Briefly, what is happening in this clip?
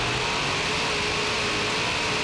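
Dirt-track race car's V8 engine running hard, heard from inside the cockpit, very loud and constant. Its pitch swells and eases slightly as the throttle is worked around the track.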